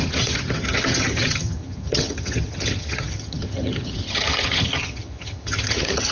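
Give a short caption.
Hands kneading and folding glossy slime mixed with sequins, glitter and plastic beads, making a continual run of small crackles and clicks.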